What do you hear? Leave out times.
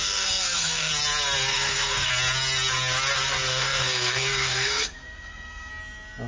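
Small high-speed grinding wheel grinding down the protruding ends of laptop hinge screws, which are soft copper rather than steel. The motor whine drops in pitch and turns hissy each time the wheel bites: three short touches.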